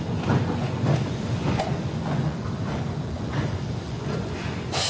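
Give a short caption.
Assembly-line background noise with scattered clicks and knocks of metal parts being handled.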